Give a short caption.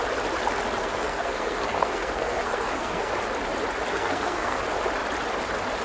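Thick ribeye steak sizzling on a covered grill pan, a steady hiss.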